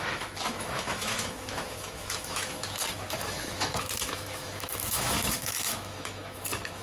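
A paper sachet of jam-setting powder crinkling and rustling as it is handled and opened, with a few sharp clicks scattered through.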